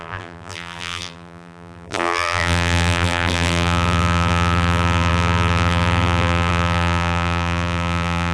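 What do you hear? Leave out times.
Clunks and knocks as an enclosed trailer's rear ramp door is lowered and someone climbs in.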